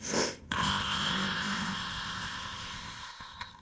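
A short puff of breathy noise, then a steady hiss lasting about three seconds that slowly fades, with a single click near the end.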